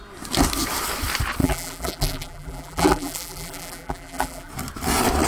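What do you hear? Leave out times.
A cardboard shipping box being cut open with a small blade: scraping and tearing along the packing tape and cardboard in several short strokes, with a few sharp knocks.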